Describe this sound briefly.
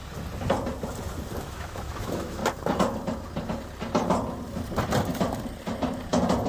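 Split birch firewood tumbling from a loader bucket into a pickup truck's bed: a long, uneven clatter of logs knocking on the metal bed and on each other, coming in several louder surges.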